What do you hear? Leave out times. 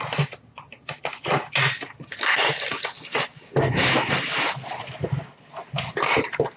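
Upper Deck hockey card packs being handled and torn open by hand, the wrappers crinkling and tearing in short irregular bursts.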